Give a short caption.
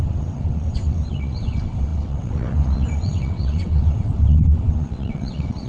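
A 58-degree wedge striking a golf ball.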